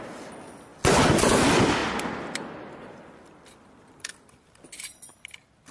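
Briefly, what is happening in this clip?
M240B 7.62 mm belt-fed machine gun firing about a dozen short bursts of automatic fire, each ringing out and fading away before the next.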